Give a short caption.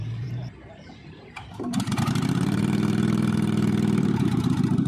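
A steady low engine hum.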